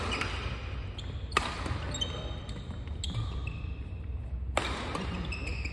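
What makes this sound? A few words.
badminton rally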